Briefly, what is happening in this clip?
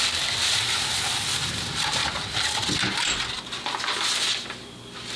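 A house door being handled.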